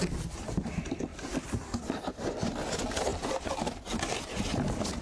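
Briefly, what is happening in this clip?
Cardboard box and paper packing being handled and pulled out.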